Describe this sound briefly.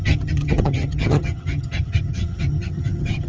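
A dog panting hard and fast in quick, even breaths, with some dull low thumps now and then.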